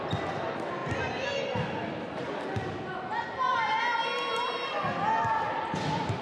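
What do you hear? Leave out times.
Volleyball gym ambience.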